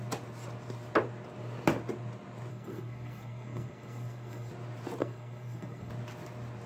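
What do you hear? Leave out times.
Cardboard box and packaging handled and tugged at while a boxed item is worked out of a tight fit, with a handful of sharp knocks and clicks.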